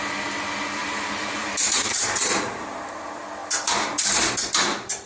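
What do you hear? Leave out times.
An Express Lifts lift controller at work: a rapid clatter of relays and contactors pulling in as the lift starts.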